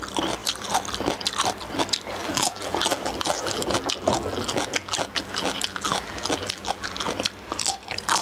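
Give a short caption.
Close-miked eating: biting and chewing with many short crunches and wet mouth clicks, as a person eats crisp winged beans and soft steamed pork skin.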